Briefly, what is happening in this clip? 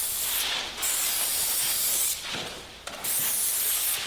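Aerosol can of spray adhesive hissing in about four long bursts with short breaks between them, as the adhesive is sprayed on as a primer before gripper is bonded to the floor.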